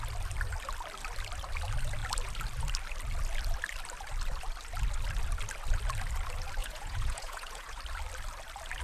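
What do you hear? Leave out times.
Shallow, rocky stream rushing and splashing over stones close to the microphone: a steady hiss of running water over an uneven low rumble.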